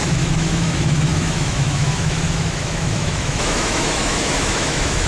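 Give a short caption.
Strong wind on the microphone: a steady rushing noise with a low rumble underneath.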